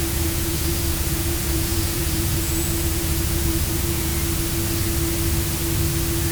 Luttons, UK - inside church ... outside thunderstorm ...
inside church ... outside thunderstorm ... open lavalier mics clipped to a sandwich box ... background noise ... traffic ... etc ...